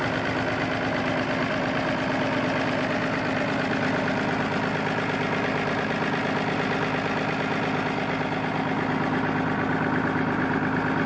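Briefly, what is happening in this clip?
Massey Ferguson 135 tractor engine idling steadily.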